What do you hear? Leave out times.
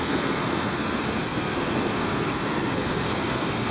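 The Credit River in flood after torrential rain, rushing and churning over a weir and falls with a steady, loud roar of water.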